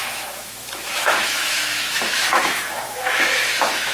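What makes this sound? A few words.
liquid sloshing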